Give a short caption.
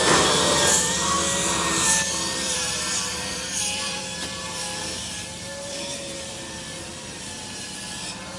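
Stick arc welding on a truck's steel floor plate: a continuous crackling hiss over a steady low hum.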